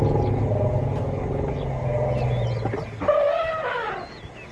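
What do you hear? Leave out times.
African elephants calling.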